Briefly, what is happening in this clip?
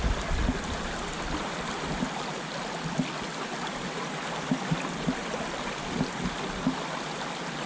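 A river flowing steadily over a stony bed.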